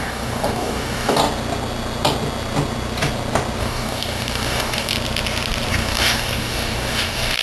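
Hot dog being cooked by 110-volt mains current through wires in each end: scattered crackles at first, thickening into a loud, dense sizzle near the end. It is the sound of moisture in the hot dog boiling and the meat cooking.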